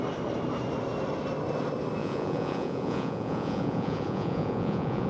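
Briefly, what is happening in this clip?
Airbus A320-family twin-engine jet climbing out after takeoff.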